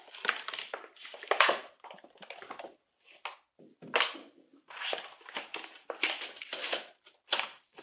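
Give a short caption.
Stiff clear plastic clamshell packaging crackling and crinkling in irregular bursts as it is pulled open by hand and the light is drawn out of it.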